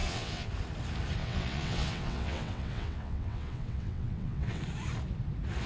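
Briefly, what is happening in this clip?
Rasping, rustling handling noises in repeated strokes.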